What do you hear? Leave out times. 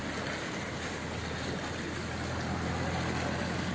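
A vehicle driving through floodwater: its engine hums steadily underneath a constant rushing splash of water thrown up by the wheels along its side.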